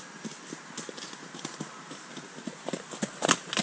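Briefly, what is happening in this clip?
Hoofbeats of a ridden horse passing close by.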